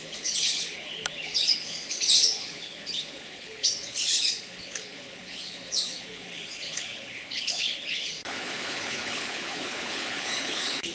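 Many birds chirping and calling in short, high notes. About eight and a half seconds in, a steady rushing noise starts abruptly and stops just as suddenly a couple of seconds later.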